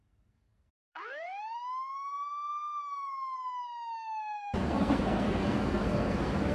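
A police siren wails once, rising quickly in pitch and then slowly falling. It cuts off abruptly a little past four seconds in and gives way to loud, busy city street noise.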